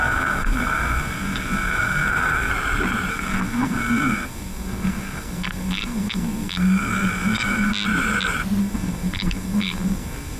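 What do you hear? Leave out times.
Underwater noise picked up through an underwater camera's housing on a jigging line.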